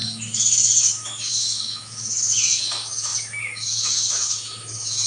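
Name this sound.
animal chirping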